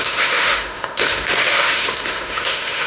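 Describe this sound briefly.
A packet crinkling in the hands in repeated bursts as it is opened and tipped, with small dry grains pouring from it into a ceramic mug.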